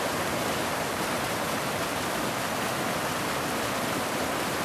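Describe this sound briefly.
Waterfall: water falling and rushing in a steady, unbroken hiss-like rush, strongest in the mid range, with no changes or separate sounds.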